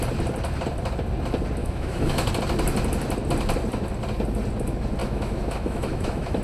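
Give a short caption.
Inside a double-decker bus under way.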